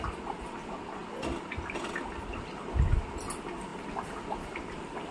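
Khasta kachoris frying slowly in a kadhai of oil on medium flame: a soft, steady sizzle with small scattered crackles. A dull thump a little past halfway is the loudest sound.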